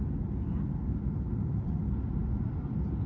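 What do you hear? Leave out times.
Steady low rumble inside the cabin of a Boeing 737-800 in flight on approach: its CFM56-7B engines and the rush of air along the fuselage.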